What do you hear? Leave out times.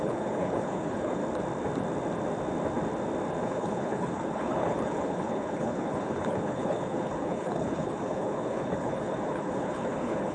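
Steady road and engine noise of a car driving at highway speed, even throughout.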